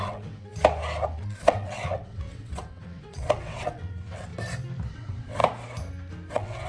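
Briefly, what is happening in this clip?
A santoku knife chopping bell peppers on a plastic cutting board.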